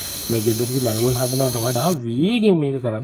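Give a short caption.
A man talking in Sinhala over a steady high hiss from a laser cutter at work.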